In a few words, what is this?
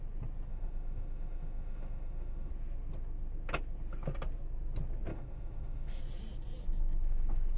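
car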